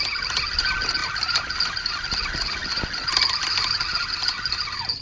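Spinning reel cranked quickly, its gears giving a steady whirr that stops about five seconds in.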